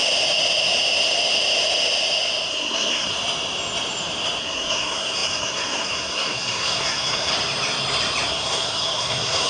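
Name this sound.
model locomotive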